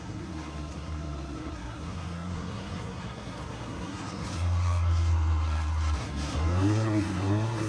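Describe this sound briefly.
Can-Am Maverick X3 side-by-side's turbocharged three-cylinder engine running on the move under changing throttle.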